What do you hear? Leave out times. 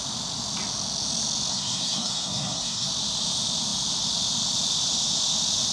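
Insects chirring outdoors in a steady, high-pitched drone that grows slightly louder, over a low background rumble.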